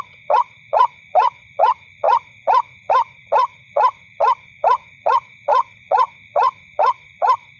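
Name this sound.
waterhen call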